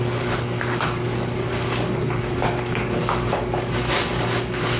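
Steady low hum and hiss, with a few short sharp ticks and clicks scattered through the middle.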